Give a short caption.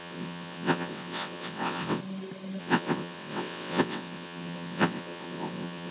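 Leather knife cutting small pieces of leather on a cutting mat: scattered sharp clicks and ticks as the blade cuts through and meets the mat, with one brief noisy rush late on.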